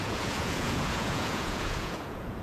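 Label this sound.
ocean surf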